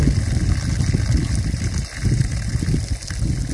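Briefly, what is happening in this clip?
Water from a garden hose running and splashing into plastic jugs, with an uneven low rumble rising and falling.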